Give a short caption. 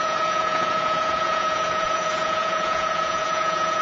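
Helicopter cabin noise in flight: a steady hiss with a constant high whine in two tones.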